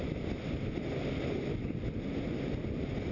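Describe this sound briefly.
Light helicopter in flight: a steady, dense mix of engine and rotor noise with wind rushing over the microphone.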